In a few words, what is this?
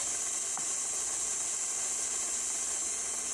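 stand mixer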